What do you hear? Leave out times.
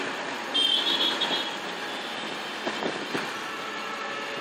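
Busy street traffic heard from a moving vehicle: steady engine and road noise with vehicle horns honking several times.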